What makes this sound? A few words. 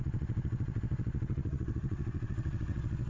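motorcycle exhaust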